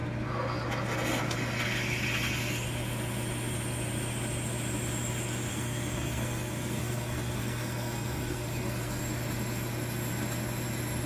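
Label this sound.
lathe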